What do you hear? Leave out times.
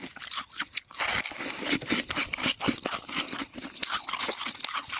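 Soft, dry freezer frost being bitten and chewed close to the microphone.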